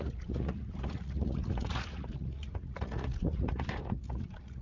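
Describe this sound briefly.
Wind buffeting the microphone in a small wooden fishing boat at sea, a steady low rumble, with frequent small knocks and rustles from handling gear in the boat.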